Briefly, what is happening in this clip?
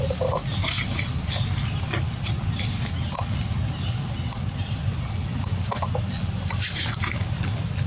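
Macaques eating close by: scattered short crunches and clicks of biting and chewing food.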